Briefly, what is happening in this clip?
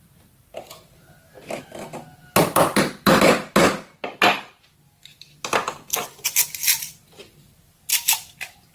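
Spring-loaded desoldering pump (solder sucker) being cocked and fired by hand.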